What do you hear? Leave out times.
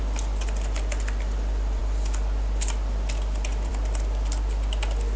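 Computer keyboard keys being typed in quick, irregular strokes as a user name and password are entered.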